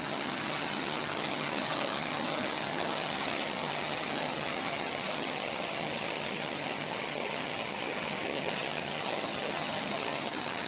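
River water rushing over a shallow, stony rapid: a steady, even rushing.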